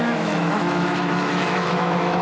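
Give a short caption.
Historic single-seater formula racing cars passing one after another under power, several engine notes overlapping and rising and falling in pitch as they accelerate.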